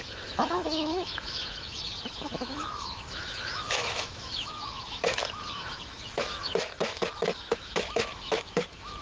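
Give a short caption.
Hens pecking grain from a hand-held plastic jar.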